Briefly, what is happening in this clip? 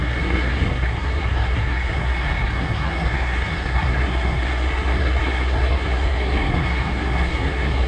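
BMW F800GS parallel-twin engine running while riding, over a steady rush of wind noise.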